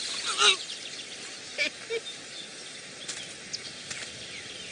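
A few short, sharp cries over a steady outdoor background hiss: the loudest comes about half a second in, and two shorter ones follow close together about two seconds in.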